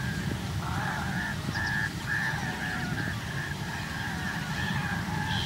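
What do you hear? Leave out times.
Distant birds calling.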